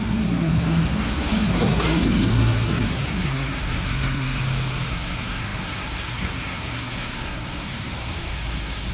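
Steady hiss with a low hum, and a single sharp knock about two seconds in.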